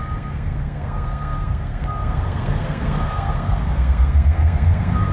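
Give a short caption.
Road traffic on wet pavement.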